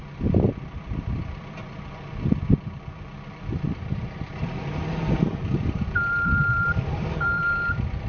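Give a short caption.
CAT 420F backhoe loader's diesel engine running while the loader arms and backhoe boom are worked, the engine and hydraulics getting louder in uneven surges under load.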